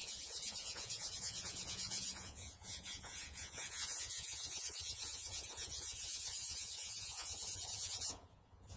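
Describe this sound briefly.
Hand sanding the painted steel tubes of a mini bike frame in rapid repeated back-and-forth strokes.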